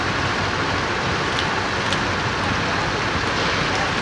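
Water from a burst water main, struck during pile driving, gushing steadily through a gap in steel sheet piling and splashing into the ditch water below.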